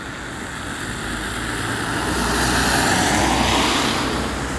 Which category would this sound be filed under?
Sound effects > Vehicles